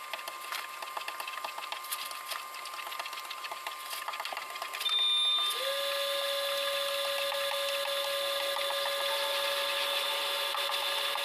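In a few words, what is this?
machine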